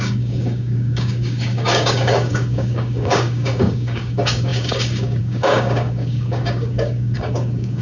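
Rain spattering and tapping against a window pane in irregular gusts, with one sharp, louder hit about five seconds in, over a steady low hum.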